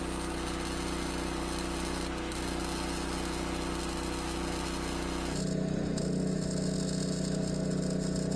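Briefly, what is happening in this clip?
MIG welding arc crackling and hissing steadily as a bead is run on a trailer frame, over the steady hum of a portable generator engine powering the welder.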